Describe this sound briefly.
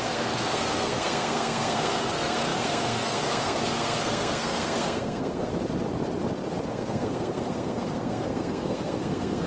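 Sea Ray Sundancer cruiser running at speed: a steady MerCruiser engine drone under the rush of the wake and water.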